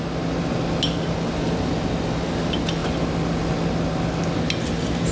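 Steady low hum of background machinery, with a few faint metal clinks as a half-inch wrench turns a brass air fitting tight on an air spring's steel top plate.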